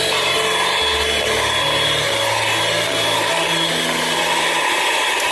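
Electric mixer running steadily at high speed, beating cookie batter.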